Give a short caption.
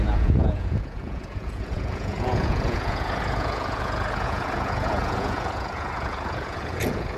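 A truck's diesel engine rumbling steadily.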